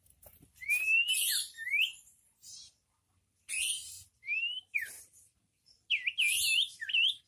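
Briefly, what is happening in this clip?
Sirtu (pied triller) singing.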